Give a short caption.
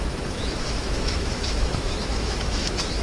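Dry grass stems rustling and crackling as they are worked by hand into a small woven basket.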